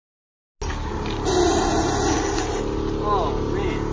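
Car engine idling steadily, starting just under a second in after a moment of silence, with a burst of hiss about one and a half seconds in and brief voices near the end.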